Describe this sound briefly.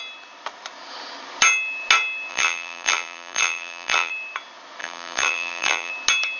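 Hand hammer striking white-hot steel held in tongs on an anvil, forge-welding the wrapped eye of a tomahawk head made from a horseshoe rasp.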